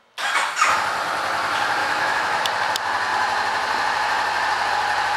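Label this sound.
motorcycle engine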